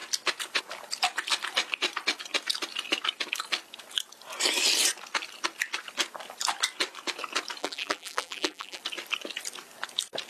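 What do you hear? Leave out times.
A person eating noodles: slurping and wet chewing with lip smacks.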